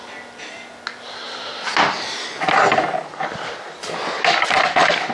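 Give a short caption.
Handling noises on a workbench.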